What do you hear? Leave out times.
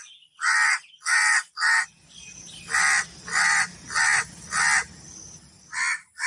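House crow cawing: about twenty short caws in quick groups of three to five, with brief pauses between the groups.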